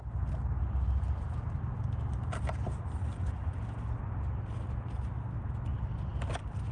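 A knife cutting red onion on a wooden board: a few sharp, spaced knocks of the blade against the board, over a steady low rumble.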